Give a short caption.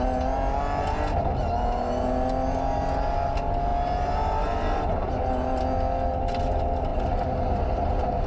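In-cabin sound of a BMW 325 Group A rally car's straight-six engine driven hard on a stage, its revs climbing and dropping again and again through gear changes, over steady road rumble.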